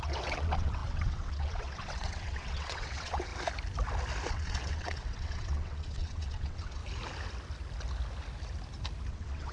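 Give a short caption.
Wind buffeting the microphone with a steady low rumble, over light sloshing and splashing of feet wading through shallow seawater.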